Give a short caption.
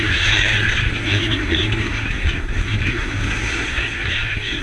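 Skis hissing and scraping over groomed snow during a downhill run, with wind rumbling on the microphone.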